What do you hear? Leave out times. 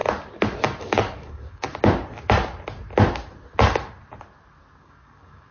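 Cat scratching fabric sofa upholstery with its front claws.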